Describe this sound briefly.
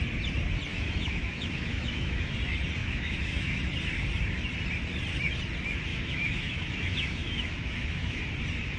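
Outdoor ambience of many small birds chirping continuously over a low steady rumble.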